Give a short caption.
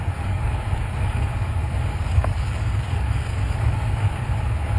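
Wind noise from a paraglider pilot's flight airflow buffeting an action camera's microphone: a steady low rumble under a rush of air, with a few faint ticks.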